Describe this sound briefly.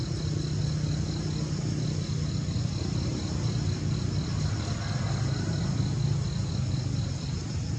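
A steady chorus of insects with a rapid, pulsing trill, over a low steady hum.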